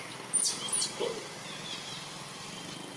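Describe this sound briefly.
Outdoor forest ambience.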